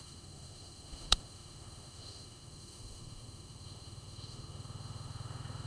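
A steady low motor hum that grows louder near the end, with one sharp click about a second in and faint, short high chirps about once a second.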